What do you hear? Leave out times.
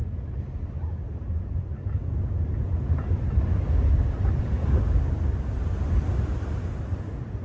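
Ocean surf.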